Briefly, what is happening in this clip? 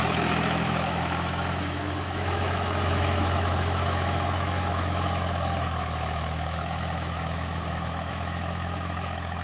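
Indo Farm diesel tractor engine running steadily as it works across the field, slowly fading as it drives away.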